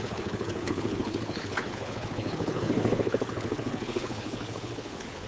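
A motor running with a fast pulsing beat over a low steady hum, swelling about two and a half seconds in and easing off again.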